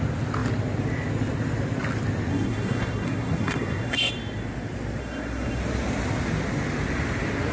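Steady street traffic rumble, with a short car horn toot about four seconds in.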